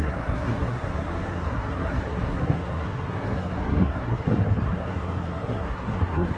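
Wind rushing over the microphone of a 150 cc motorcycle riding at road speed, with a steady low engine hum and road noise underneath, swelling in gusts.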